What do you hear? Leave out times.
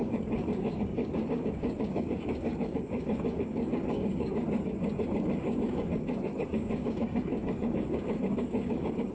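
Narrow-gauge steam locomotive 'Tom Rolt' working along the line, its exhaust beats coming in a quick, even rhythm over a steady rush of noise.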